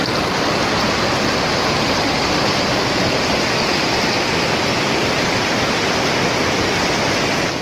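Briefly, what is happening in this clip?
Swollen, muddy river water rushing over rocks through rapids and a waterfall, a steady loud rush of water.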